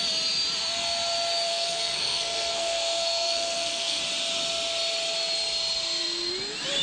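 Twin 120 mm electric ducted fans of a 1:9 scale F-35B model jet running at takeoff power: a loud, steady high-pitched whine over a rush of air. The whine eases about five and a half seconds in, then spools up again near the end.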